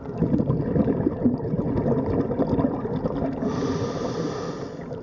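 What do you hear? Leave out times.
Scuba diver breathing through a regulator underwater.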